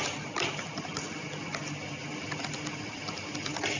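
Typing on a computer keyboard: irregular key clicks, with two louder clacks about half a second apart near the start and a quick run of keystrokes near the end.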